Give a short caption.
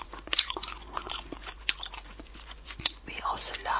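Gum chewed close to the microphone with the mouth open: a steady run of mouth clicks and smacks.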